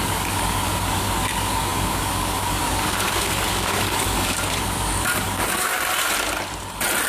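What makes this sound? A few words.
ice cubes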